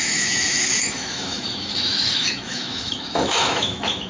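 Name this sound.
cockatiel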